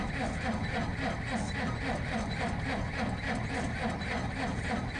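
A cold diesel engine on a logging machine turning over on the starter in a cold-start attempt on a jumped battery, with a steady rhythmic chug of about four to five beats a second, not catching.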